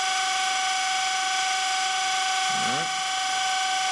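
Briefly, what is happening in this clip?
Surface grinder running with a steady high whine while its wheel cylindrically grinds the diameter of an edge finder turning in a Harig Grind-All fixture.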